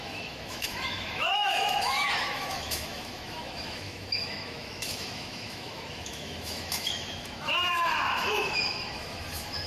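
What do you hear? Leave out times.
Badminton being played on an indoor court in a large, echoing hall. Scattered sharp racket-on-shuttlecock hits.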